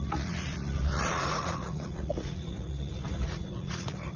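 Soft rustling and scraping of grass and soil being dug with a small hand tool, strongest about half a second in, over a steady high-pitched drone of insects.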